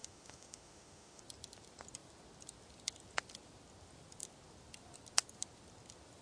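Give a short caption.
Wood fire crackling: sparse, irregular pops and snaps over a quiet background.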